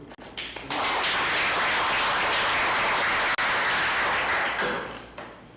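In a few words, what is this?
applause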